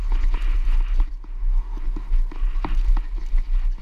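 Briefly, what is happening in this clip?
Mountain bike descending rough ground at speed: a steady wind rumble on the microphone, with a constant rattle of knocks and clicks from the bike over the bumps.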